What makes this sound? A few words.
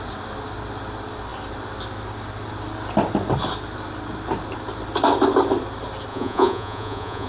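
metal hardware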